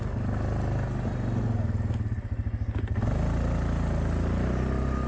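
A 2007 Yamaha Kodiak ATV's single-cylinder engine running under load while its front blade pushes snow. The engine note drops briefly about halfway through, then picks back up.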